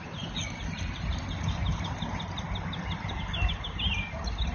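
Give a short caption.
Open-air park ambience: birds chirping.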